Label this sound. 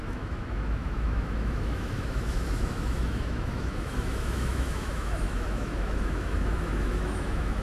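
traffic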